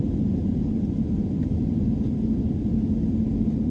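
Steady low rumble of a jet airliner's engines and airflow heard inside the passenger cabin during the climb shortly after takeoff, with a steady low hum running under it.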